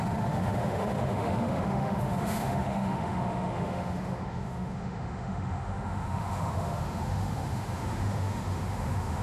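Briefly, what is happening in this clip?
Road noise inside a moving car's cabin: a steady low rumble of engine and tyres at highway speed.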